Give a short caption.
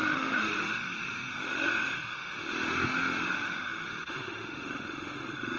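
Dirt bike engine under way, its revs rising and falling over and over as the throttle is worked.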